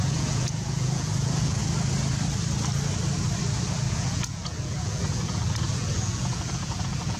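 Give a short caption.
Steady low outdoor background rumble.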